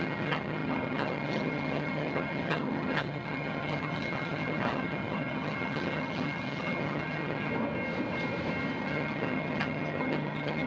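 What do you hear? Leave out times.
KiwiRail freight wagons rolling past close by, with steady rumbling wheel-on-rail noise and a regular clickety-clack of wheels over rail joints.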